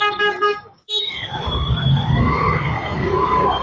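Busy street traffic: a vehicle horn beeps three short times, then after a sudden break comes the steady low rumble of motorbike and scooter traffic.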